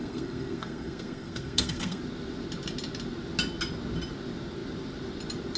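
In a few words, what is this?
ladle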